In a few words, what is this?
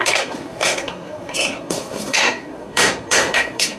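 hammer on anvil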